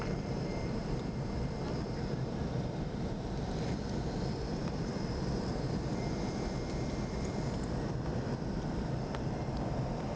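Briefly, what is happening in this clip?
Steady cabin noise of an aircraft in flight: engine and airflow noise, strongest as a low hum, with a few faint steady whines higher up.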